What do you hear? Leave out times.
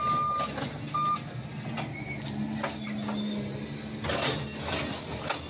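Caterpillar hydraulic excavator running steadily under load.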